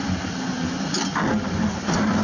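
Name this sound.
excavator engine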